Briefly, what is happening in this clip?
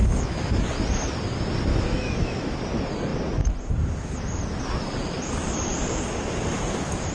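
Rushing whitewater of a river rapid on an action camera's microphone, steady and loud, with wind buffeting the mic in low gusts.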